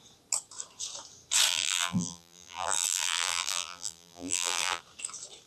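Bible pages being turned and rustled close to a lectern microphone: several crisp paper swishes, irregular, about a second apart.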